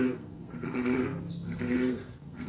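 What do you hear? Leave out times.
American bullfrogs croaking.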